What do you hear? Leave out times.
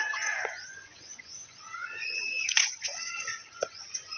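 A rooster crowing a few times in the background.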